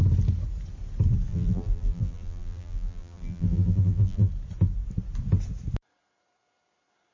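Loud, uneven low rumbling on the camera microphone with scattered knocks, like wind buffeting or handling noise. It cuts off suddenly about five and a half seconds in, leaving near silence with a faint hum.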